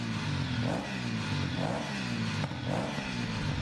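Motorcycle engine revving over and over, the pitch rising and falling about once a second.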